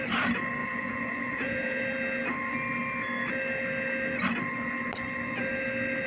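Stepper motors of a homemade CNC laser engraver whining as the laser head moves along a circuit-board pattern in vinyl film, the pitch jumping in steps every second or so as the moves change. A short rustle about half a second in and a single sharp click about five seconds in.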